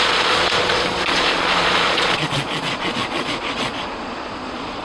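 A Silky folding saw cutting green saplings close to the ground: a run of quick rasping strokes with a few sharp clicks. The sound grows fainter toward the end.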